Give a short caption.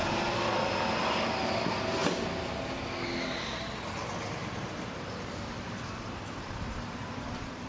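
A car engine running steadily.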